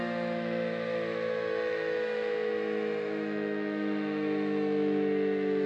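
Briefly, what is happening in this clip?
ACA SuperBanshee outdoor warning siren sounding a loud, steady tone made of several pitches at once.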